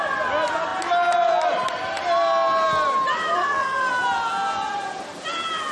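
Spectators cheering on racing swimmers: several high voices in long, drawn-out yells that overlap and mostly fall in pitch, loudest in the first half.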